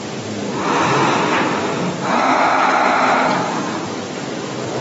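A woman's slow, deep breathing: a long breath beginning about a second in, followed almost at once by a longer, louder one, then a quieter pause.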